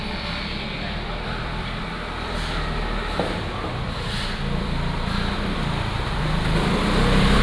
Wujiang St., Jincheng Township - Walking in the Street
Walking in the Street